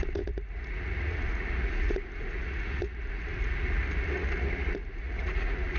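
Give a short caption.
Jeep driving slowly over a rough, rocky tunnel floor, heard from inside the cab as a steady low engine and tyre rumble. Sharp taps come from a camera knocking against the windshield.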